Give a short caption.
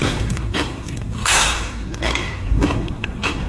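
Close-miked eating sounds of a dal and rice meal: wet chewing and mouth sounds broken by irregular sharp crunches.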